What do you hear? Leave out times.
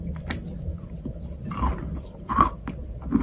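Wet chalk being bitten and chewed close to the microphone.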